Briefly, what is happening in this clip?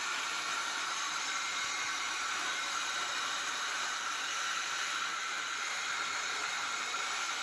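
Handheld angle grinder cutting a groove into a brick wall: a steady motor whine over the gritty noise of the disc in the brick.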